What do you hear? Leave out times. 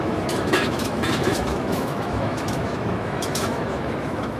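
Crowd hubbub: a steady babble of many voices, with a handful of sharp clinks and clatters scattered through it.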